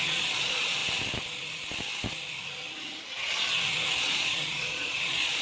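Electric angle grinder with a sanding disc running against a wooden plank, a steady high whine. About a second in it eases off for around two seconds, with a couple of short knocks, then comes back full.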